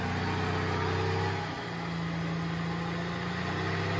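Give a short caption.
Engine of a modified 4x4 challenge truck running under load as it crawls through a muddy rut, revving in surges.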